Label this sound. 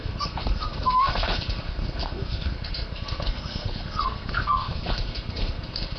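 puppy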